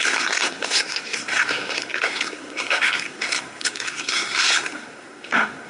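A small cardboard Victorinox knife box being opened and a pocket knife slid out of it: a run of scraping and rustling, ending in a single sharp click.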